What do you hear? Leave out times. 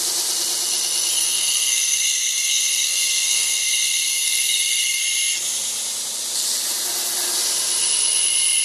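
Belt grinder running.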